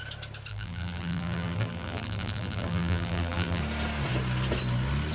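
Rock crawler buggy's engine revving up and down under load as it crawls over rock, with a rapid run of clicks soon after the start and again a little past halfway.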